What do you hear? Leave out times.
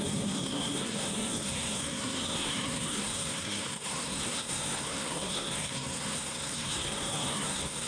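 Honda GX35 four-stroke brush cutter running steadily with a high whine that wavers slightly, its 2.2 mm nylon trimmer line cutting roadside grass.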